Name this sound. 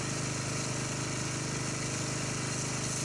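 pressure washer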